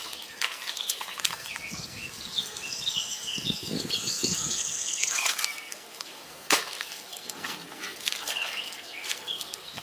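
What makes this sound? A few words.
footsteps in mud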